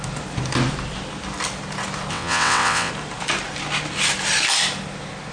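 Cardboard game box being handled: the box's cardboard insert and panels rub and scrape, with several light clicks and taps, the loudest scrape a little before the end.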